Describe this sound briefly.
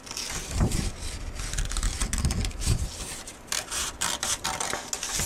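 Small craft scissors snipping through printer paper in short, irregular cuts around a printed flower, with the paper sheet rustling and a few soft bumps as it is handled.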